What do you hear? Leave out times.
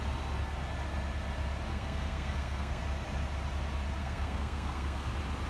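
Helicopter cabin noise in flight, heard from inside: a loud, steady low drone from the rotor and engine with faint, steady high whining tones above it.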